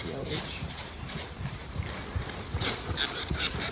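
Horse's hooves thudding irregularly on the soft dirt footing of an indoor arena as it walks up and comes to a halt.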